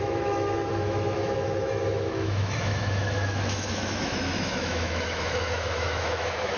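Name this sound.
train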